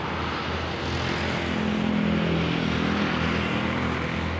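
Engine drone: a steady low hum under a humming tone that swells in about one and a half seconds in and fades near the end.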